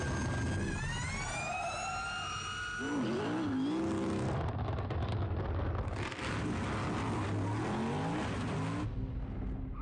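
Ford Mustang Mach-E 1400 prototype's electric motors whining and rising in pitch as the car accelerates, with tyres squealing and skidding through a smoky drift.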